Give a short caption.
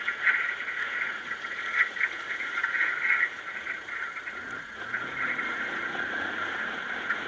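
Tracked snow groomer moving along the trail.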